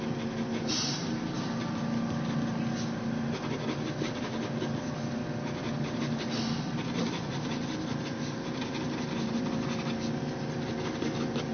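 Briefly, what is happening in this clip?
Graphite pencil scratching on sketch paper in quick short strokes, shading in grass, with a few louder strokes scattered through. A steady low hum runs underneath.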